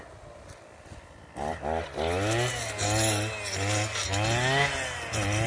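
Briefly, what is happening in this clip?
A petrol brushcutter's engine revs up and down over and over as it cuts through brush.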